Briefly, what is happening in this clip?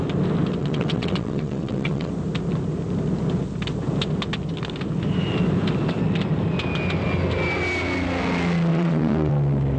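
Film sound of a P-38's crash landing.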